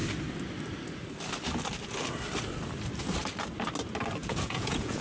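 Handling noise of fishing tackle being searched for a disgorger: scattered small clicks and rattles, with a loud low thump near the end.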